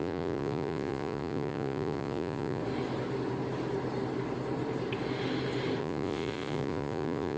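Small cooling fan running steadily, a faint hum with a light hiss.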